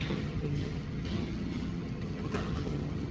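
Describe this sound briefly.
Rice-noodle sheet steaming machine running: a steady motor hum and low rumble from the drive and conveyor belt, with a few faint clicks and creaks.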